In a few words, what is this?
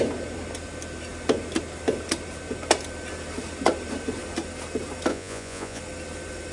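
hand tools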